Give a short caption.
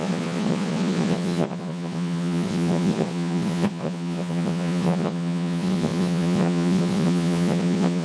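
Motorboat engine running at speed while towing tubes, a steady drone whose pitch wavers only slightly, over the rush of wind and churning wake water.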